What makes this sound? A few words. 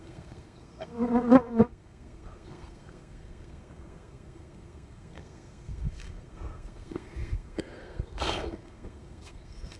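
insect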